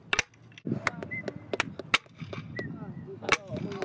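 Two blocks of wood slapped together, giving several sharp, unevenly spaced claps, a pair close together near the start, then single claps.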